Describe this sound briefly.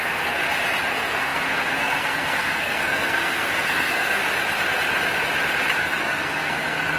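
Vertical band sawmill running steadily as its blade saws through a large log.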